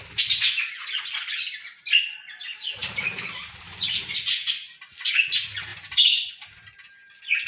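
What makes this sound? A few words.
budgie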